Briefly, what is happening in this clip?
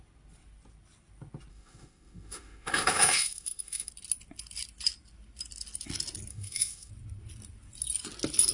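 Metal book safe disguised as a dictionary being handled and opened with its key.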